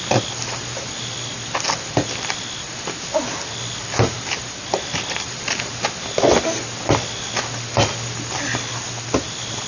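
Steady high-pitched insect chorus, with a few sharp knocks from a ball bouncing and striking the hoop, the loudest about four and seven and a half seconds in.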